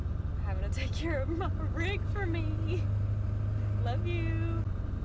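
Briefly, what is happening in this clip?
Steady low drone of a pickup truck's engine and road noise inside the cab while driving.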